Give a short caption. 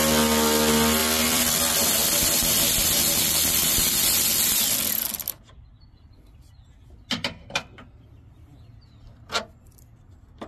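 Milwaukee M12 cordless 3/8-inch ratchet running steadily, backing out a 10 mm headlight-assembly screw.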